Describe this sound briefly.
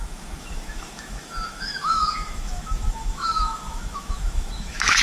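A small bird bathing in a shallow bird bath.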